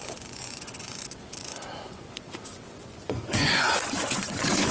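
Fishing reel winding in line, then from about three and a half seconds in louder splashing and knocking beside the kayak as the hooked lake trout is brought up to be netted.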